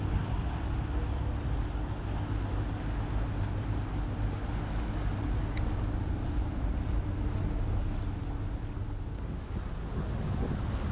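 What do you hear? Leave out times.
A passenger boat's engine running with a steady low rumble, over the rush of water along the hull and wind buffeting the microphone.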